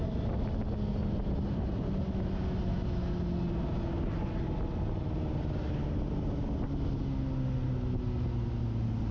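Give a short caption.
Kawasaki Ninja ZX-25R's 250 cc inline-four engine under way.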